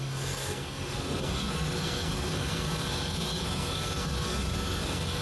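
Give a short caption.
Haas CNC vertical mill machining a UHMW plastic block on its fourth-axis rotary table with an end mill.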